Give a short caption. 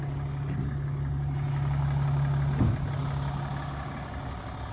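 Cummins ISX12 diesel engine of a Peterbilt 567 mixer truck idling steadily.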